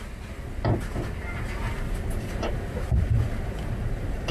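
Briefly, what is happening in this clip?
A Nissan S14's clutch pedal is pushed down and let back up several times, squeaking, with a few knocks as it reaches its stops. The squeak probably comes from the pedal's return spring, which has no grease on it.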